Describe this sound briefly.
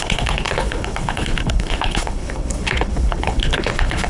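Fast typing on a mechanical computer keyboard: a dense, rapid clatter of keystrokes with a few short pauses.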